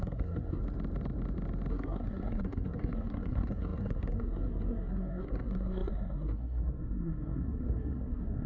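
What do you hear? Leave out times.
Racing go-kart engine running hard at racing speed, heard close up from the kart itself, its note shifting as the revs change through the lap.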